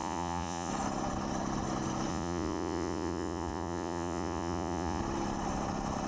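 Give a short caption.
Case International 856 XL tractor's six-cylinder diesel running through an open exhaust pipe with no muffler.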